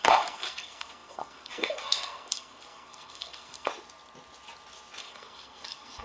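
Snow crab leg shells cracking and snapping as they are broken open by hand for eating: one loud crack just after the start, then a few smaller snaps and clicks.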